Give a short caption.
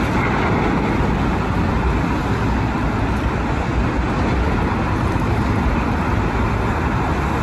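Steady rumble of vehicle noise with a deep low hum underneath.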